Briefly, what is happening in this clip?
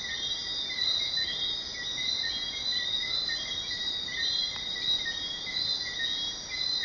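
Night-time chorus of insects such as crickets: several steady high shrill layers with rapid, repeated chirps.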